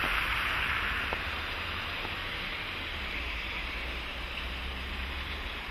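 Steady outdoor background noise: an even hiss over a low rumble, with no single clear source.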